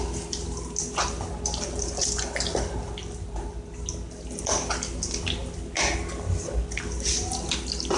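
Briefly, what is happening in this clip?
Hands rubbing a wet homemade seasoning paste into a raw beef shoulder roast: irregular short wet smacks and clicks over a faint low hum.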